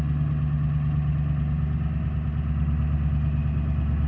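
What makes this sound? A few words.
diesel engine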